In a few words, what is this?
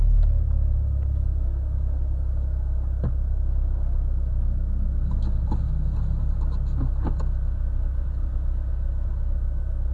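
car engine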